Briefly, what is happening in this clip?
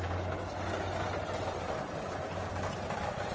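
Kubota rice combine harvester's diesel engine and threshing gear running steadily while it harvests.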